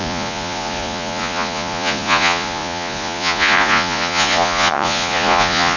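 Hardcover picture book handled and its page turned: after a quiet start, a run of short paper rustles and soft clicks from about two seconds in, thickest near the end as the page goes over.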